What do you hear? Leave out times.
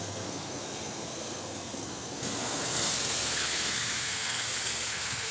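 Water from a fire hydrant rushing into a water truck's tank.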